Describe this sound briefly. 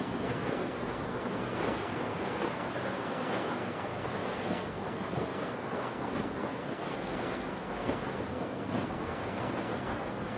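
Rough inlet water washing and breaking, with wind buffeting the microphone. Under it runs the low, steady drone of passing boat engines.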